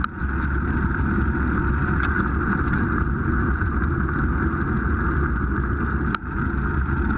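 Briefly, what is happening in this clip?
Steady rumble of wind and road noise picked up by a camera mounted low on a moving bicycle riding in city traffic, broken by a few sharp knocks from bumps.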